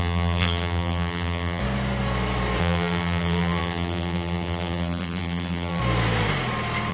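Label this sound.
engine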